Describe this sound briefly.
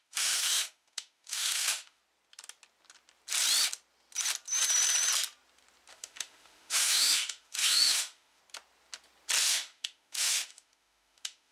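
Cordless ratchet run in a series of short bursts, about eighteen in all with brief pauses between, each starting with a quick rising motor whine, as it backs out the camshaft bearing cap bolts on a cylinder head.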